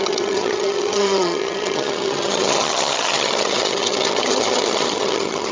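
Honeybee colony humming inside the hive: a steady buzzing drone with one even tone. A brief louder noise swells up about two and a half seconds in.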